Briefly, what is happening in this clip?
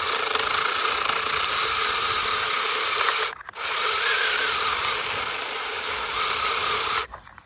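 Toy RC rock crawler's small electric motor and gearbox whining as it drives through sand, with grit scraping under the tyres.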